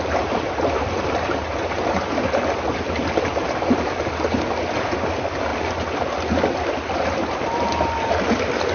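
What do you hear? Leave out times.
Steady rushing background noise, like running water.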